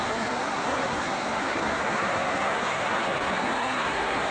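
Small waterfall rushing steadily down a rocky channel, a continuous even splashing of falling water.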